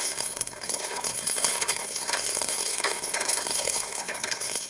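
Hand-cranked piston ring gap filer grinding the end of a piston ring: a steady fine rasping with rapid ticking that stops near the end. The ring's end gap is being filed wider so the ends will not touch as the engine heats up.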